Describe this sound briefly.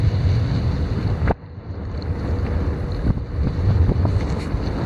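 Wind buffeting the microphone on a boat at sea, over a wash of water and waves.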